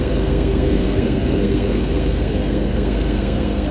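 Pontoon boat's outboard motor running steadily under way, a constant drone that neither rises nor falls, with the rush of water along the hull.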